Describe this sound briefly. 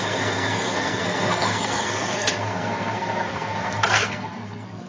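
Metal lathe running with a steady mechanical hum as a tool bit cuts a part spinning in a four-jaw chuck.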